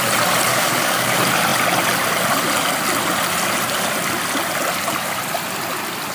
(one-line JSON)
{"title": "Cedar Creek Park, Parkway Boulevard, Allentown, PA, USA - Serene Stream", "date": "2014-12-08 07:35:00", "description": "This sound of water flowing through a stream on the edge of Cedar Creek park is one of the most calming sounds in the vicinity of Muhlenberg College", "latitude": "40.59", "longitude": "-75.51", "altitude": "89", "timezone": "America/New_York"}